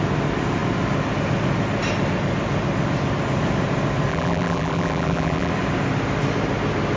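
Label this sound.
engine room machinery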